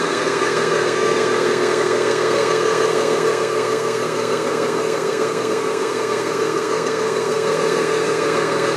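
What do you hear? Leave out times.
Cummins diesel engine running steadily at idle.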